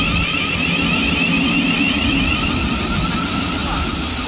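Thameslink Class 700 electric multiple unit pulling away: a whine from its traction equipment, made of repeated rising glides, over a low rumble of wheels on rail. Both fade slightly as the train draws away.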